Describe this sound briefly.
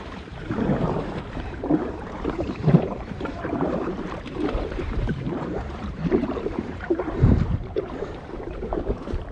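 Kayak paddle dipping and splashing in river water, stroke after stroke.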